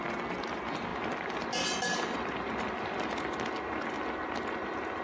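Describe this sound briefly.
Instant oats and milk simmering in a pan: a steady, quiet bubbling with many small pops.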